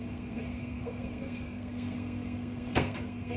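Steady low hum of kitchen equipment, with a few faint clicks and one sharp knock about two and a half seconds in.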